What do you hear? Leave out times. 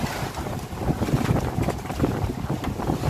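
Wind buffeting the microphone over open sea water sloshing around a bamboo outrigger boat.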